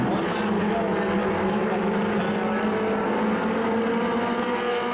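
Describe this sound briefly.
A pack of mini stock race cars lapping a paved oval. Several engines run together, their pitch rising and falling over and over as the cars lift into the turns and accelerate out of them.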